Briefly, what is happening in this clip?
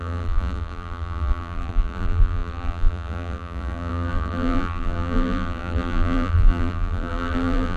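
Dirt bike engine running at low, uneven revs on rough singletrack, the pitch rising and falling as the throttle is worked, with knocks and rattles from the bike over rocks. Heavy wind rumble on the microphone.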